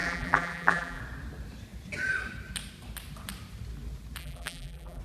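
The last scattered claps of applause die away in the first second. Then a table tennis ball ticks sharply several times at uneven intervals as it is bounced before a serve.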